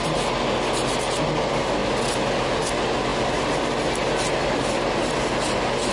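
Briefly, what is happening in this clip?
Nail file scraping across a fingernail in short, irregular strokes, over the steady whir of a nail dust collector's fan.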